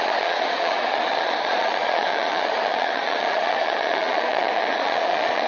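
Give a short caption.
Freight train wagons rolling through the station at speed: a steady wheel-and-rail rushing noise.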